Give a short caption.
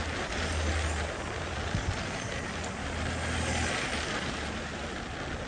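Steady wind rush on the microphone and road noise while riding an electric scooter along a city street, with a low rumble and a few brief knocks from bumps in the road.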